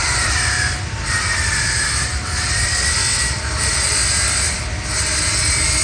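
A high, hissing buzz that comes in pulses about a second long with short breaks between them, over a steady low rumble.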